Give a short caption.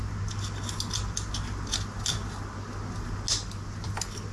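Small plastic clicks and taps as a scale-model dashboard part and its wiring are handled and pressed together.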